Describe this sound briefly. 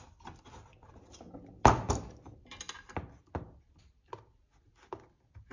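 Aluminium Stronglight crank arm and chainring handled and set down on cardboard: a series of knocks and clunks in bunches.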